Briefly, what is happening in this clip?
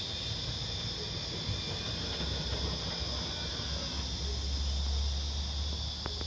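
A steady, high-pitched insect chorus drones on unchanged over a constant low rumble, with a faint click or two.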